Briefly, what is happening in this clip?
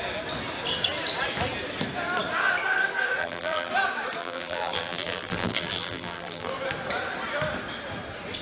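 Basketball game sound in a gymnasium: a basketball being dribbled on the hardwood court, with a steady babble of crowd and player voices echoing in the hall.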